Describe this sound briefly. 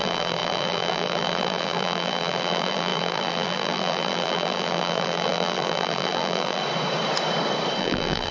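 Stream water rushing over rocks and shallow rapids, a steady, even rush.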